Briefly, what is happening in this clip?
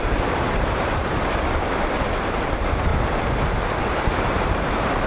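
River water rushing over rocks and rapids in a steady, loud, unbroken rush.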